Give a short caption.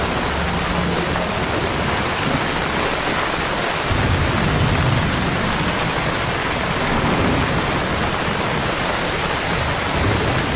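Heavy rain pouring down onto a paved street, a steady hiss with low rumbling underneath.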